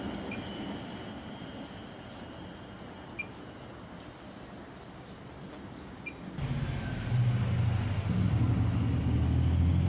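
City street traffic noise; about two-thirds of the way in, a heavy vehicle's low hum sets in abruptly and stays loud to the end.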